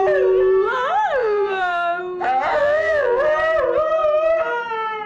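A dog 'arguing': long, loud, wavering howl-like whines and yowls, rising and falling in pitch, in two long runs that stop near the end. It is the dog's vocal protest at being kept inside when it wants to go out.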